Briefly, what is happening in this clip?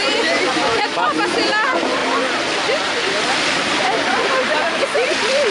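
Several people talking and laughing at once outdoors, their voices overlapping, over a steady background rush of street noise.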